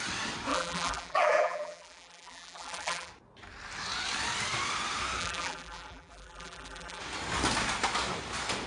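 Beagle puppy giving a short bark about one and a half seconds in, with longer stretches of a steady rushing noise later on.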